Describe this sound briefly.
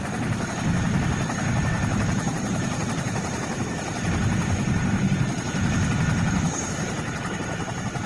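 CH-47 Chinook tandem-rotor helicopters running on the ground.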